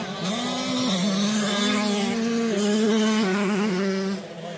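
Motocross motorcycle engine running hard on the track, its pitch jumping up and down as the rider works the throttle and shifts gear. It eases off briefly about four seconds in, then picks up again near the end.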